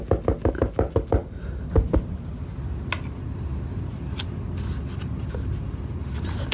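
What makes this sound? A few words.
knocking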